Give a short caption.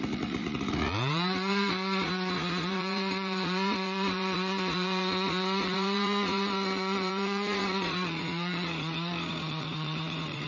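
Gas chainsaw revving up and running at full throttle as it makes the back cut through an oak trunk, its pitch sagging a little at times under load.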